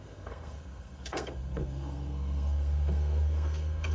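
A few faint metal ticks and one sharper click about a second in, from a scriber working on a steel Morse taper. Under them a low hum grows louder in the second half.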